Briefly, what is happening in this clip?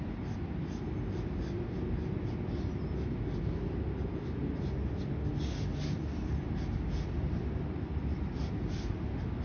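Wooden graphite pencil scratching across sketchbook paper while drawing, a steady run of light scraping with many short strokes.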